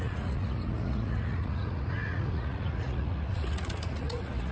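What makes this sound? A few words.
pigeon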